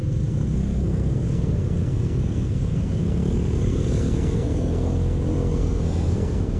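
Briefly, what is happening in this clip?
Wind rushing over the microphone of a moving motorcycle, with the engine's steady drone underneath.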